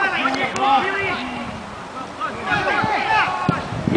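Distant shouts and calls of players across a football pitch, one burst of calling in the first second or so and another near three seconds, with a short knock near the end.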